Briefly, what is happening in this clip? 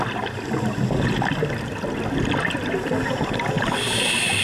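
Scuba regulator breathing heard underwater.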